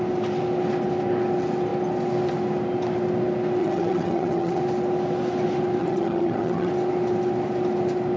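Interior of a stationary JR Kyushu 305 series electric train car: a steady electrical hum from its onboard equipment, two unchanging tones over a soft even background noise, with a few faint ticks.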